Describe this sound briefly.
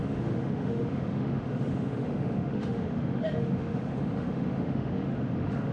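ThyssenKrupp hydraulic (oildraulic) passenger elevator riding up: a steady mechanical hum from the running pump unit.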